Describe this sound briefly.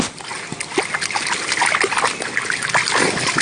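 A dog splashing about in a shallow muddy puddle, pawing at the water.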